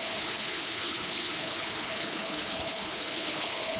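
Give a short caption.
Shark upright vacuum cleaner running over carpet: a steady motor hum with a constant whine and airflow hiss.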